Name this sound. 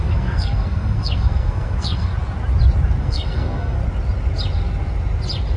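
bird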